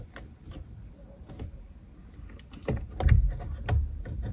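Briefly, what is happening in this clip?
Irregular plastic clicks, knocks and low thumps of hands working at a car's steering wheel hub, fitting the airbag module and its wiring connectors.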